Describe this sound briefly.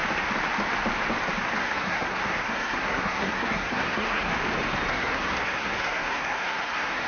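Large concert audience applauding, a dense, steady clapping that holds at an even level throughout.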